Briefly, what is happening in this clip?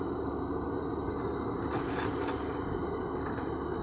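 LiuGong crawler excavator's diesel engine running steadily as the machine works its bucket over a dump truck.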